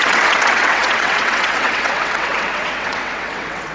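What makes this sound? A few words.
crowd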